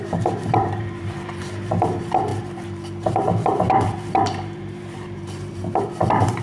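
Wooden rolling pin rolling out a stuffed paratha on a round wooden board, with wooden clacks and knocks coming in short bursts every second or two as the pin and board knock together.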